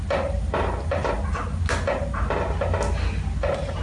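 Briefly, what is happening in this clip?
Metal ladle stirring soup in an aluminium pot: repeated short scrapes and clinks of the ladle against the pot over a steady low hum.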